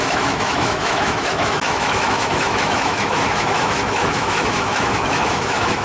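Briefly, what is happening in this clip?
An engine running steadily.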